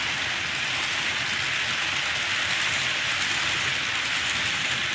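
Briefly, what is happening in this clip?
KATO N-gauge 205 series model electric trains running on the layout track: a steady rushing noise of motors and wheels on the rails.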